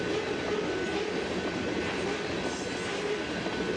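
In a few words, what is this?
freight train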